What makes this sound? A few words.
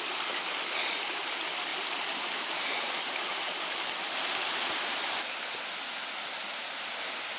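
creek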